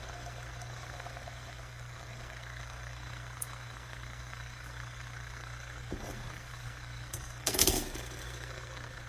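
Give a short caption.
A steady low hum under faint hiss, broken by scattered knocks and rustles of a phone being handled.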